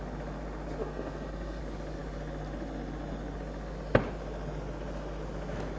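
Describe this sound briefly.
Steady low hum and hiss.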